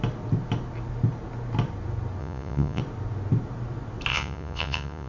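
Computer keyboard and mouse clicking: irregular single key and button presses, with a quicker cluster of three or four sharper clicks about four seconds in.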